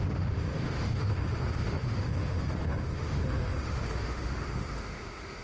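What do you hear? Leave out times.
Wind buffeting an action camera's microphone as a mountain bike rolls down a dirt fire road, with tyre noise on the gravelly surface.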